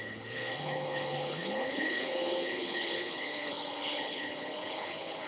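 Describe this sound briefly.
Heavy diesel engine of construction machinery working a sand pile.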